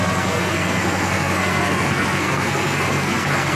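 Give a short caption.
Rice milling machinery running with a steady, loud mechanical hum and a grinding rush of grain.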